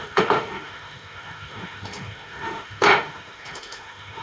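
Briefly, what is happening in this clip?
Sharp clicks and knocks over a faint room hiss.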